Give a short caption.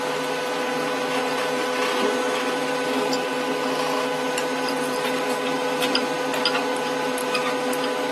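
Light clicks and handling noises from plastic ink dampers and tubes being worked on inside a DTF printer.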